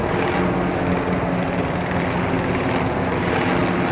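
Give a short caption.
Military helicopter flying overhead.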